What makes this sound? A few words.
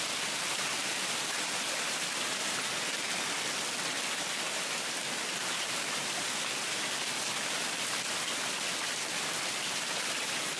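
rain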